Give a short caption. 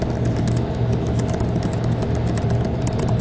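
Typing on a computer keyboard: a quick, steady run of keystroke clicks as a sentence is typed out.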